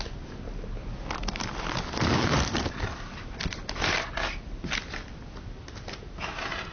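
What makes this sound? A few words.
plastic bag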